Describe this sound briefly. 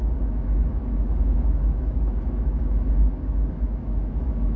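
Cabin noise inside a Mahindra Scorpio cruising on an expressway, heard from the rear of the cabin: a steady low road rumble with tyre noise from BFGoodrich all-terrain tyres, plus engine drone and some wind.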